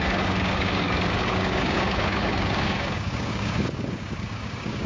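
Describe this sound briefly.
Vintage tractor engines running steadily while pulling mounted ploughs through a field.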